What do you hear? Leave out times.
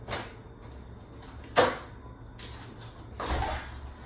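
A cat jumping up at a wooden door and hanging on its handle. The door and handle knock and rattle several times.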